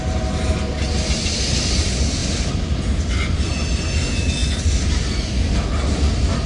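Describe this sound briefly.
Freight cars of a passing train rolling by: a loud, steady rumble of steel wheels on rail with clicking over the rail joints and a few short wheel squeals.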